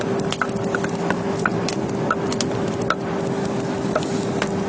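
Wood bonfire crackling, with irregular sharp pops at uneven intervals, a few louder than the rest, over a faint steady hum.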